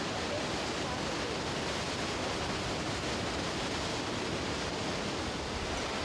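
Steady rush of sea waves breaking and foaming over rocks.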